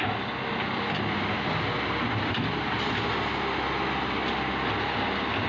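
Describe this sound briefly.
John Deere 595D wheeled excavator's diesel engine running steadily as it digs.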